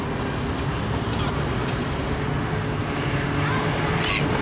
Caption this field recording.
A man was feeding lots of birds, mainly gulls, mallards and coots. Traffic on the background and sometimes people passes. Recorded with Zoom H2n (Mid/Side recording).